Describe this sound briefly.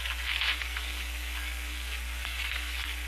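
Steady low electrical hum under a pause in conversation.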